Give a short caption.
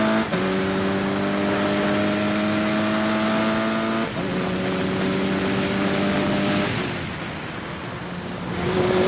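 Sports 2000 race car's four-cylinder engine at full throttle, rising in pitch through two quick upshifts.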